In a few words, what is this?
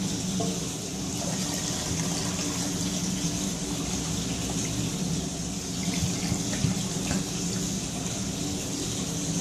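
water tap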